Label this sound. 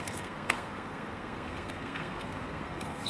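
plastic sheeting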